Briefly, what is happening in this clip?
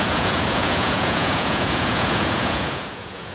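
Rushing water of Lucifer Falls.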